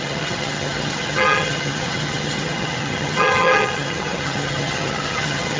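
A horn honking twice, about two seconds apart, the second time as a quick double beep, over a steady background noise.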